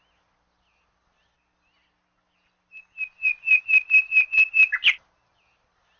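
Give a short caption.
Bird chirping from a looped recording.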